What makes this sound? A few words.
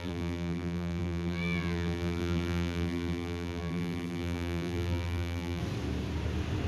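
cat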